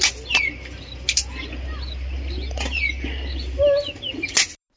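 Small birds chirping faintly, with several sharp clicks or knocks scattered through; the loudest knock comes near the end, followed by a brief dropout to silence.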